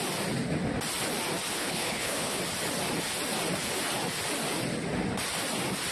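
BM-21 Grad multiple rocket launcher firing a salvo: a continuous loud roar of 122 mm rockets launching from the truck-mounted tubes.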